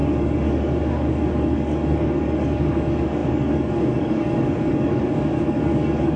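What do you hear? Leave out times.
Steady engine and airflow noise inside the cabin of a Boeing 737-800 in flight, heard from a window seat beside the wing and its CFM56-7B turbofan. A low hum sits beneath the noise.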